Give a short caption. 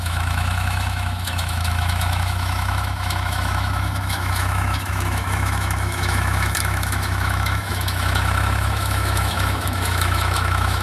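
Swaraj tractor's diesel engine running steadily as the tractor drives over dry crop stalks.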